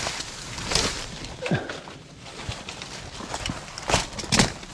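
Rustling and footsteps in dry leaf litter and brush while a climbing rope is handled around a tree trunk, with a few sharp clicks and snaps, the loudest two about a second before the end.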